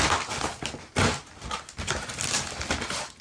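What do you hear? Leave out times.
Cardboard shipping box being unpacked by hand.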